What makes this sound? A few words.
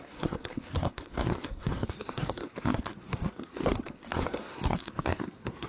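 footsteps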